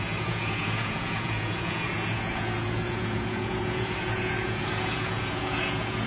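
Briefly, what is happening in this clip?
Steady drone of a tractor engine running under load, heard from inside the cab, blended with a forage harvester chopping corn alongside.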